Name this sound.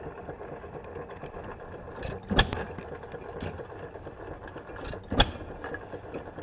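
stationary engine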